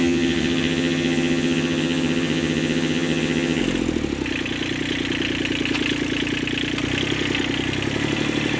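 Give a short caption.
Kubota diesel tractor engine running.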